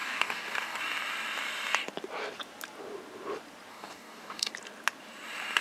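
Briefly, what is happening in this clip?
Mouth-to-lung draws on a Joyetech Exceed Edge pod vape.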